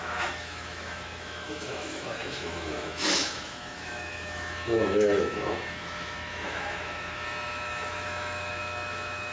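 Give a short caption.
Corded electric hair clippers running with a steady buzz as they are worked through hair. Short murmurs of voice come over the top now and then.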